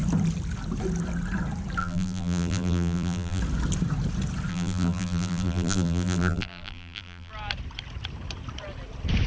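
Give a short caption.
Wind rumbling on the microphone and water rushing along the hulls of a Hobie 16 catamaran under sail.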